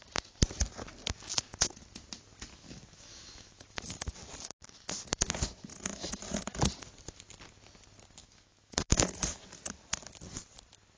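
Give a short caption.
Handling noise from the recording device being moved about over a stack of paper: irregular clicks, knocks and scraping rustles.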